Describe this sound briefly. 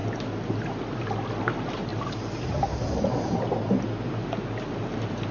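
Underwater ambience: a steady wash of water noise over a constant low hum.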